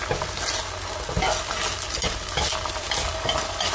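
Chopsticks and a spatula tapping and scraping against a nonstick frying pan while a rice-flour sheet (bánh cuốn) is rolled up in it, over a steady sizzle of the hot oiled pan. The taps come at irregular moments throughout.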